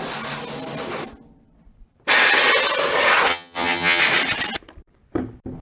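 Compressed-air blow gun on an air hose, blasting three times for about a second each, the second and third louder than the first. A couple of faint knocks follow near the end.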